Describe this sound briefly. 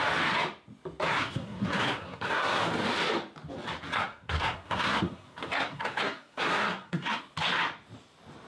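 Steel trowel scraping loose thin-set mortar across a plywood subfloor in a series of irregular back-and-forth strokes, some short and some longer.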